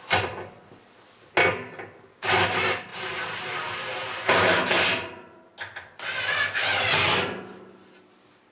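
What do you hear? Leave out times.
Knocks and plastic-on-metal clatter as a replacement baffle is fitted to a dryer drum.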